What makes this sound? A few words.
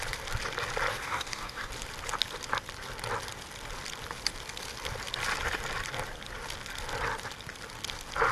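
skis in snow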